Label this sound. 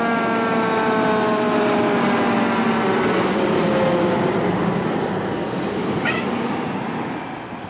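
fire truck siren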